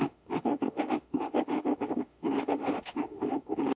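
Pen writing on paper: a run of many short strokes as letters are written out by hand. It cuts off suddenly just before the end.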